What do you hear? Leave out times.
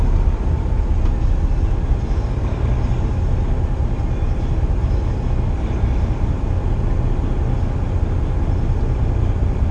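Semi truck's diesel engine running with a steady low rumble, heard inside the cab as the truck moves along.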